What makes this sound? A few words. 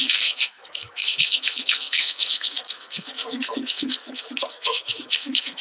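sandpaper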